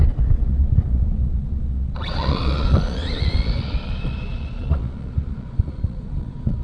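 A Losi 22S no-prep drag car on a stock 2S setup launches about one and a half seconds in. Its electric motor and gears set up a sudden whine that rises in pitch as the car accelerates away, then fades as it pulls away down the street. A low rumble of wind on the microphone runs underneath.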